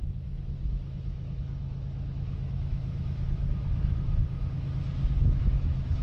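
Diesel locomotives of a loaded or empty coal train running with a steady low engine rumble, growing louder through the second half as they come closer.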